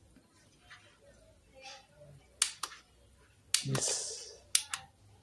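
A quiet room with a few sharp clicks, two pairs about two and a half and four and a half seconds in: remote-control buttons pressed to step a set-top box to the next channel. A short murmur comes between the two pairs.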